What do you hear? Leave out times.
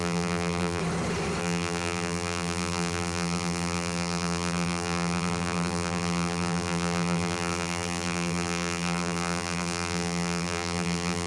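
Sikorsky HH-60 Pave Hawk helicopter running, its twin turboshaft engines and rotors making a loud, steady noise with a constant hum.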